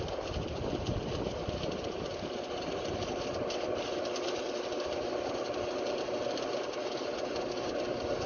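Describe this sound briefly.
Lincoln Idealarc 250 transformer welder running under heavy load, drawing about 40 amps from the mains.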